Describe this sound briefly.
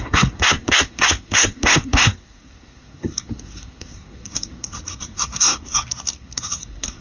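Abrasive sanding stick rubbed back and forth along the edge of a leather wallet, smoothing the edge for edge paint.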